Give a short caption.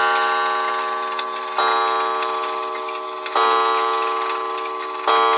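Mechanical wall clock's hammer striking the hour on a coil gong.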